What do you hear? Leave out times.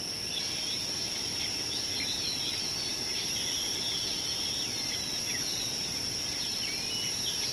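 Outdoor bush ambience: insects keep up a steady, unbroken high-pitched drone, and many short bird chirps and calls come and go over it.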